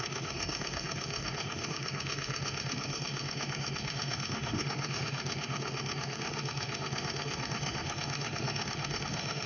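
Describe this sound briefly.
Small model Stirling engine running on its own heat, its piston and crank linkage making a rapid, even mechanical clatter.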